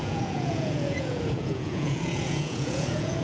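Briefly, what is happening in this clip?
Honda motorcycle engine running as it rides through dense city traffic.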